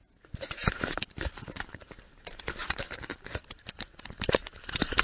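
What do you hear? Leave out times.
Hand-held action camera rustling and crackling as it is carried at a run across sand, with a dense run of irregular knocks and thuds from handling and footfalls.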